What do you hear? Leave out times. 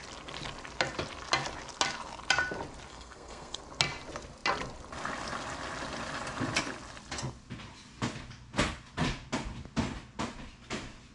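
Wooden spatula stirring vegetables and meat in a stainless steel pot, with repeated clacks of the spatula against the pot's side over a steady sizzle.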